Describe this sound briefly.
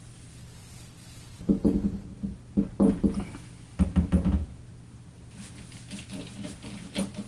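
Handling noises of small fuel-line parts: irregular clicks, scratching and rubbing as hands work a rubber connector sleeve and small hose clamps onto a thin plastic diesel fuel line.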